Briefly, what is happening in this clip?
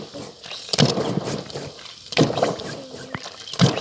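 Wooden olkipere whisk spun between the palms in a metal pot of herbal bone soup, churning and sloshing the liquid.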